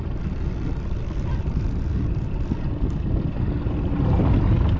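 Boat engine running steadily at low speed with a low rumble.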